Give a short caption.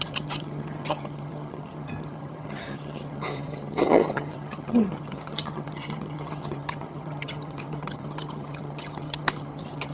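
Close-miked eating sounds: chewing and a few slurps, with many small clicks and crackles, among them langoustine shells being peeled by hand. A faint steady hum runs underneath.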